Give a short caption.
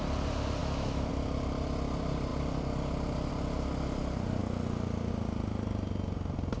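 Single-cylinder Yamaha dual-sport motorcycle engine running while riding a gravel track, its note rising and falling with the throttle.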